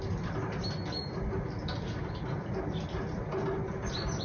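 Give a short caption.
Meltwater dripping from melting snow in scattered sharp drops, with small birds chirping in short high notes, a few at a time.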